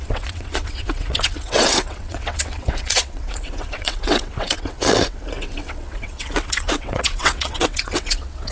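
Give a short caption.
Close-miked eating of a bowl of cold noodles with chopsticks.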